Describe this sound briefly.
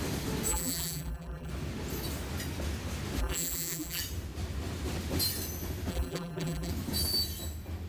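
Loaded grain hopper cars rolling past, their steel wheels rumbling on the rails with repeated short high-pitched flange squeals.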